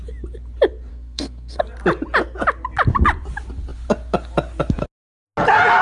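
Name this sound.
vocal squeaks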